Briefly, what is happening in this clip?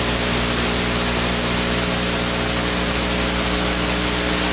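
Steady hiss with a low electrical hum and its evenly spaced overtones, unchanging throughout: the noise floor of an old recording with no other sound on it.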